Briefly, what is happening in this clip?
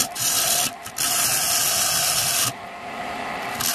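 Hand-held turning chisel scraping the inside of a wooden bowl as it spins on a wood lathe, with the lathe running. The cut is continuous but broken by many short gaps where the tool comes off the wood.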